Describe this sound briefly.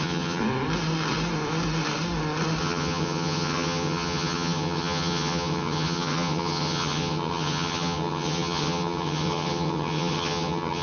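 Robotic MIG/MAG welding arc burning on H-beam steel.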